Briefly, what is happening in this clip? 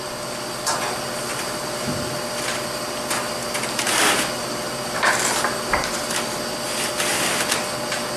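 Knocks, bumps and rattles of a Frigidaire 25,000 BTU wall air conditioner's metal chassis being tipped and lifted onto a wooden rolling dolly.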